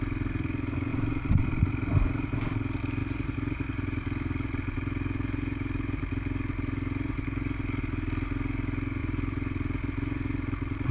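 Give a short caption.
Honda CRF450X single-cylinder four-stroke dirt bike engine idling steadily.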